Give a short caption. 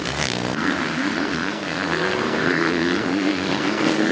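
Motocross bike engine revving hard and easing off again and again, its pitch rising and falling as the throttle is worked, with a couple of abrupt drops in level.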